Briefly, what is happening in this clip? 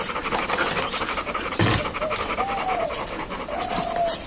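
Dogs panting.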